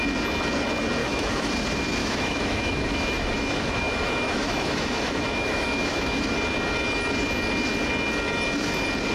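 Union Pacific autorack freight cars rolling past steadily, their wheels running over the rails. A steady high ringing tone lies over the rolling noise.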